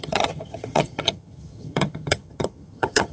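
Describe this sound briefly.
Irregular clicking and rattling of a star (Torx) screwdriver turning and working screws out of the plastic mirror housing.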